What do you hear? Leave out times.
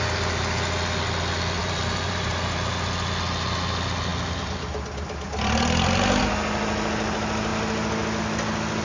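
A Michigan wheel loader's engine running as it drives.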